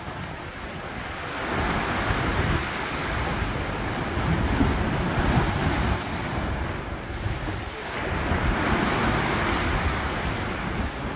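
Sea surf washing into a narrow rocky inlet beneath a rock arch, the foaming water swelling louder twice as successive waves surge in and drain back.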